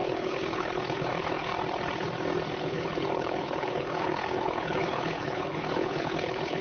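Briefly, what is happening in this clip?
Helicopter hovering close by.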